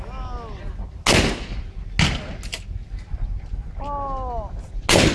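Trap shooters calling for targets and firing shotguns. A short shouted call about half a second in is followed by a sharp shotgun report and a fainter one a second later. A second call about four seconds in is followed by the loudest report.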